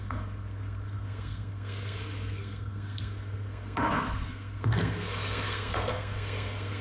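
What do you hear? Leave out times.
Boning knife cutting and scraping through pork shoulder on a cutting board, with the meat rubbing and about half a dozen sharp knocks of the knife or meat on the board, over a steady low hum.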